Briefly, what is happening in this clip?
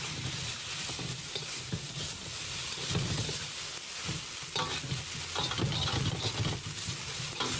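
Boiled noodles and chopped garlic sizzling in hot oil in a wok while a metal spatula tosses them, scraping and clacking against the pan.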